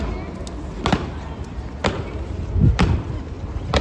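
Honour guards' boots stamping on stone paving in a slow ceremonial march: five sharp stamps about a second apart.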